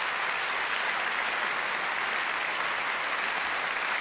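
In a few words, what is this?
audience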